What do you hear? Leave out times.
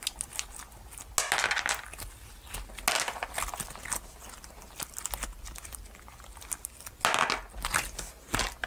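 Homemade slime with glass gems mixed in, squeezed and kneaded by hand. Scattered sharp pops come first.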